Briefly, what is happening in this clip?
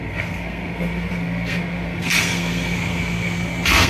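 Toilet in an LIRR M7 rail car's restroom: its plastic seat lid knocks shut and is lifted again several times.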